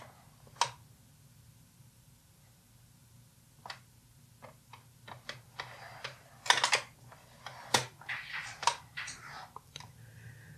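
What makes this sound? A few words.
slides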